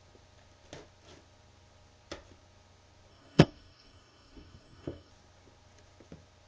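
Hands working open a cardboard shipping case: scattered light knocks and scrapes on the cardboard, with one loud, sharp knock about three and a half seconds in as the top flaps are pulled loose.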